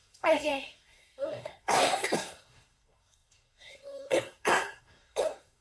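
A child coughing in short, separate bursts, about six in all, with a pause of about a second in the middle.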